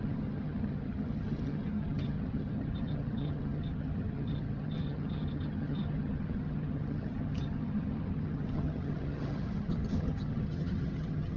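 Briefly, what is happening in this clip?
Hyundai Porter's diesel engine idling steadily, heard inside the cab.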